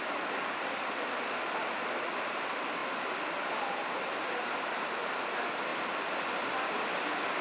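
Heavy rain falling steadily onto a flooded concrete yard, an even, unbroken hiss.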